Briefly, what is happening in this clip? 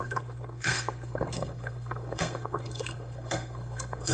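Metal spoon clinking and scraping against a stainless steel cooking pot while coconut-milk broth is stirred and ladled, in a dozen or so sharp irregular clinks.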